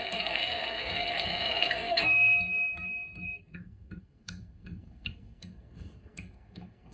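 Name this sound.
toy coffee machine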